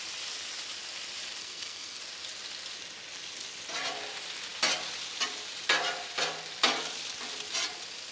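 Carne asada and chicken sizzling on a hot steel flat-top griddle. From about three and a half seconds in, a metal spatula scrapes and knocks across the griddle top in a string of short, sharp strokes.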